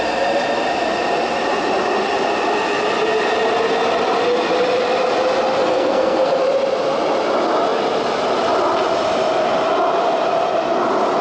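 Taipei Metro train pulling out of an underground station and running on into the tunnel. Its traction motors give a whine that rises slowly in pitch and then holds, over a steady rumble of the running train.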